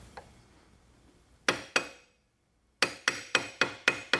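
A small hammer tapping the end of a screwdriver held against a fastener at the base of a rear wing upright, each blow a sharp metallic knock with a short ring. Two blows come about two seconds in, then after a pause a steady run of about four a second. The upright is stuck, held by a threaded insert that has started to pull out.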